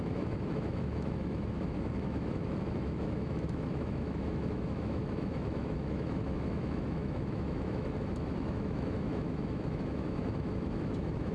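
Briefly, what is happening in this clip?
Steady, deep cabin noise of an Airbus A320 in its climb after takeoff: the twin jet engines at climb power and rushing airflow, heard from inside the cabin over the wing.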